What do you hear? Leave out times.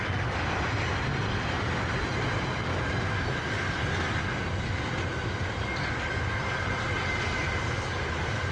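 Container freight train approaching and rolling past.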